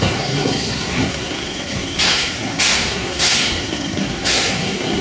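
Steam locomotive exhaust chuffing as it works the train: four short, sharp hissing puffs in the second half, three of them evenly spaced about 0.6 s apart, over the steady rumble of the cars rolling on the rails.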